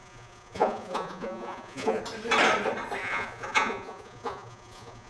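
Several sharp metallic clanks and clinks from hand tools and metal exhaust parts being handled, with a brief low mutter of a voice about a second in.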